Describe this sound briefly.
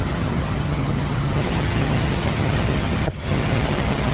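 Snoqualmie Falls plunging into its pool.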